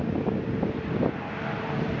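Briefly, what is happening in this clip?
Jet engines of a Boeing 787-8 airliner running at taxi power as it rolls past, a steady rumble with a hum, mixed with wind on the microphone.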